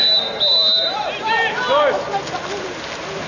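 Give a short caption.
Splashing of water polo players swimming and thrashing in the pool, under steady shouting from people on the deck.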